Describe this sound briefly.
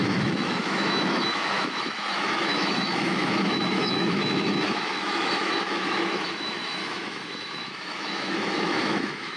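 Boeing 767-300ER's twin General Electric CF6-80C2 turbofans at low taxi power: a steady jet whine with a thin high tone over a low hum.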